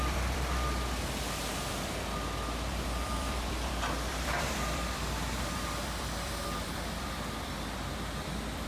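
Dump truck's diesel engine running with its reversing alarm beeping about twice a second. The engine rumble fades near the end, and there is a single knock about halfway through.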